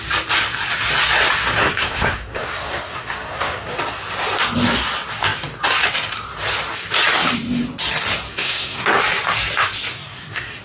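Paper blouse pattern pieces rustling and sliding on a stone floor as they are handled and laid one over the other, in irregular strokes with a cluster of louder, crisper rustles about seven and a half seconds in.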